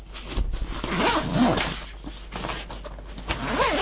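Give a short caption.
The long zipper of a Tactical Tailor duffel bag being pulled closed around the bag in a few drawn-out rasping runs.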